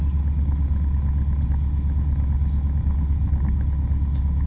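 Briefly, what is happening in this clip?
Light single-engine aircraft's piston engine and propeller running steadily, a deep, even rumble heard inside the cockpit.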